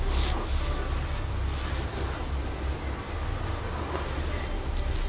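Wide flat paintbrush dry-brushing acrylic paint across a painted plaque: faint, repeated scratchy strokes of the bristles on the surface.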